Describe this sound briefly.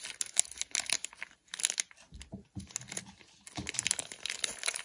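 A clear plastic packaging bag is crinkled and crackled by hand, with rapid fingernail taps and clicks on a small plastic device and a few soft thumps of handling.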